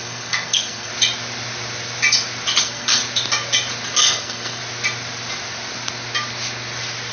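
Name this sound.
dishes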